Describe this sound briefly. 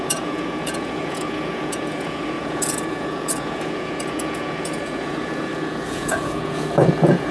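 Breville Smart Scoop ice cream maker humming steadily, its chilled bowl's compressor running.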